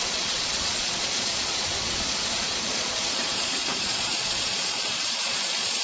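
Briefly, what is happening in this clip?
Steam locomotive letting off steam.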